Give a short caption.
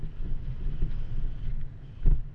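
Wind buffeting a mountain bike's action camera microphone over the rumble of the tyres on a dirt singletrack.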